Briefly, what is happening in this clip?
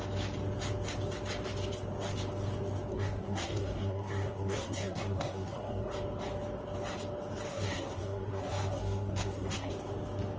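Apple being peeled with a small knife by hand: soft, repeated scraping ticks of the blade cutting under the skin.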